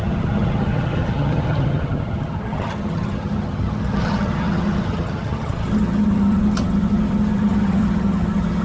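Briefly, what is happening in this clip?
Kenworth truck's diesel engine heard from inside the cab while driving, a steady drone whose pitch steps up and down several times.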